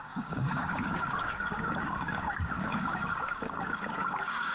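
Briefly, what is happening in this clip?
Scuba diver breathing underwater through a regulator.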